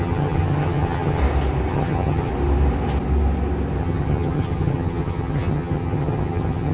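Steady low mechanical hum from running machinery, with a few faint light clicks.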